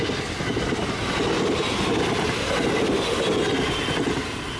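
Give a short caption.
A JR West limited express electric train passing at speed. Its wheels clatter over the rail joints in a rapid rhythm, with a rushing hiss.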